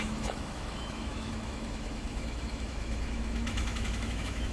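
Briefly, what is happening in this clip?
Steady low rumble and hum of a motor vehicle engine.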